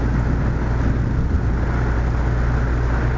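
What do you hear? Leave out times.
Heavy thunderstorm rain pouring down steadily, with a low continuous rumble underneath.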